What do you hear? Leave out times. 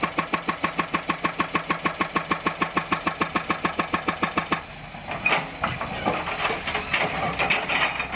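Hydraulic breaker on a Cat excavator hammering rock in rapid, evenly spaced blows, with the excavator's engine running underneath.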